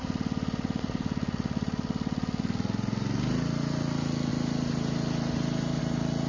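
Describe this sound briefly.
Briggs & Stratton 5 hp horizontal-shaft engine running after repair.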